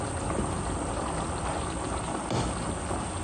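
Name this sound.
simmering pot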